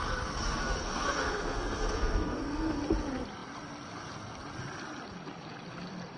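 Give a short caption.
Traxxas TRX-4 RC crawler's electric motor and gears whining, the pitch rising and falling with the throttle over a steady hiss.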